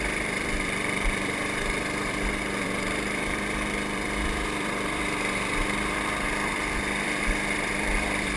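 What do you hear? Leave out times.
Walk-behind gas lawn mower's small engine running steadily under load while cutting grass, with a few brief sharp ticks over the drone.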